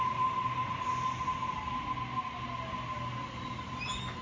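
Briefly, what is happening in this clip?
Sydney Trains Waratah double-deck electric train running past along the platform. A steady high squeal from the train runs throughout.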